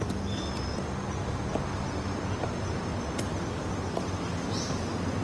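Outdoor ambience on a stone stairway: a steady low rumble with a few sharp clicks of footsteps on the stone steps. A thin, high insect buzz stops about half a second in, and a short high chirp comes near the end.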